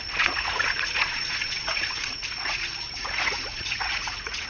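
Hands splashing and sloshing in a shallow, muddy stream, groping through the water and mud for fish, with water trickling.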